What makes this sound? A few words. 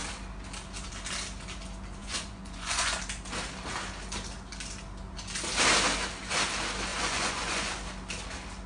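plastic bag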